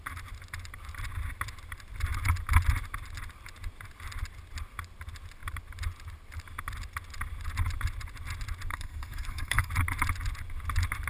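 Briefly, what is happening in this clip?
Wind buffeting the microphone of a camera riding on a mountain bike as it descends a rough dirt trail, with a steady rumble and many small knocks and rattles as the bike goes over bumps.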